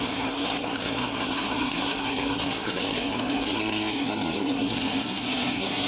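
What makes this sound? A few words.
boat engine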